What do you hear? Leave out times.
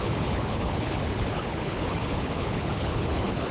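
Johnston Creek's white water rushing through the canyon's rapids and a small cascade as a steady rush of noise.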